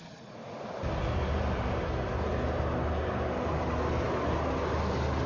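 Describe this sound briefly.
Miniature jet turbine running steadily, a high thin whine over a rush of exhaust.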